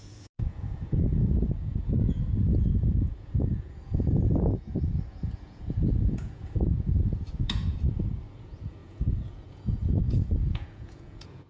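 Spoon mixing rice and sambar on a plastic plate: a run of irregular dull scrapes and knocks, with a sharp click about seven and a half seconds in, dying down near the end.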